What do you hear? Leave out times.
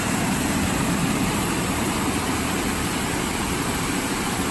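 D&S Quicksilver touchless car wash gantry blasting high-pressure water jets onto a pickup truck: a loud, steady hiss of spray splashing on the truck and the floor of the bay.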